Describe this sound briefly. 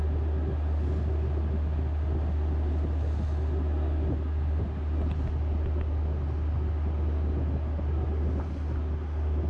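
Ferry under way: steady engine drone with water rushing in the wake, and wind buffeting the microphone.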